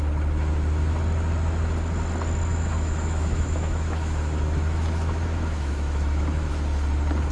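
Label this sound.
vehicle engine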